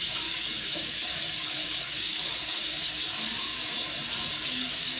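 Bathroom sink faucet left running, a steady, even rush of water into the basin.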